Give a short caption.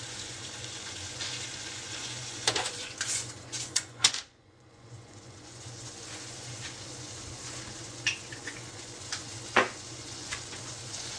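Konjac cubes sizzling in a stainless steel saucepan as the soy-based simmering liquid boils down to a glaze, the last stage of the reduction.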